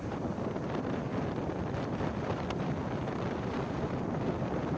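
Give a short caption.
Wind buffeting the microphone on a moving motorcycle: a loud, steady rushing noise.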